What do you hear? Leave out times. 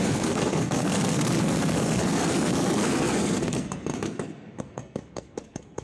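Fireworks display.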